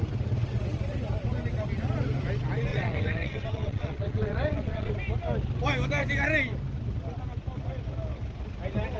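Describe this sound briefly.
Indistinct voices of several people talking over a steady low engine rumble.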